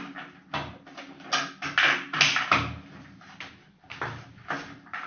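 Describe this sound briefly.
Irregular scraping, rustling and knocking of a round plastic ceiling vent fan, like a bathroom exhaust fan, being handled and pushed into place overhead, with a few dull knocks.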